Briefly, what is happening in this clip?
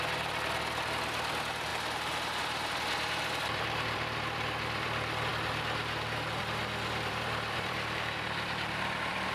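UTB U651M tractor's four-cylinder diesel engine idling steadily, close up at the engine bay.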